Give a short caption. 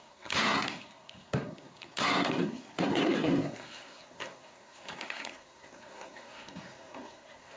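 Corded electric staple gun firing staples through upholstery fabric into a wooden seat board, each shot a sharp knock.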